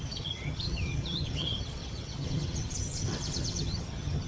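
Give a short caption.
Outdoor ambience of birds chirping.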